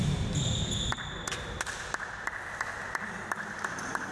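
One person clapping at an even pace, about three claps a second, starting about a second in. Before the clapping there are heavy footwork sounds on the court floor and a brief high squeak.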